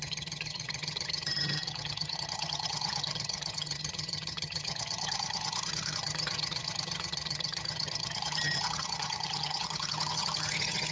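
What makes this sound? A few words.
hand mixer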